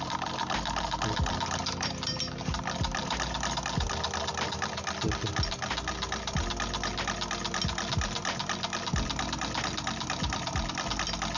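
Sewing machine running steadily through cloth, its needle strokes making a rapid, even ticking, as it sews a test seam with the presser foot newly reset lower to cure skipped stitches.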